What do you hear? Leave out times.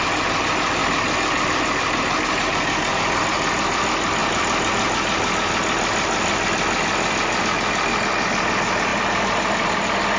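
Komatsu WA320 wheel loader's diesel engine idling steadily, heard up close with the engine side panel open, still warming up after a cold morning start.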